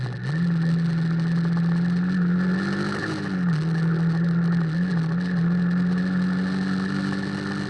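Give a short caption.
Motorcycle engine running at a steady cruising pitch, heard on board the bike over steady wind rush.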